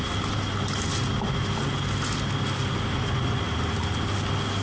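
Soaked rice being tipped from a plate into a pot of boiling water with whole spices: a soft pattering of grains with a few faint taps, over a steady low hum.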